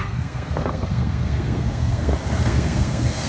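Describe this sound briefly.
Freight trains meeting.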